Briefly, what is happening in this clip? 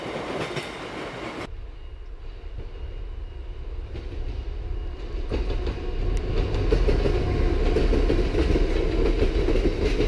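Freight train of open box wagons rolling past close by, wheels clattering steadily over the rails.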